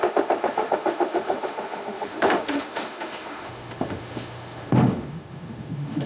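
Bowling alley sounds. A bowling ball rolls with a rhythmic rumble that fades over the first couple of seconds, then come a couple of sharp clacks. About five seconds in there is one loud, heavy thud as a bowler's ball is released onto the wooden lane.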